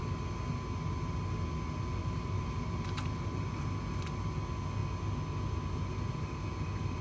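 Trane gas furnace's induced-draft motor running steadily at speed, a low rumble with a steady whine on top. This is the pre-purge at the start of a heat call, before the hot surface igniter comes on. Two faint clicks come about three and a half and four and a half seconds in.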